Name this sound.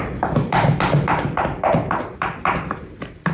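utensil clinking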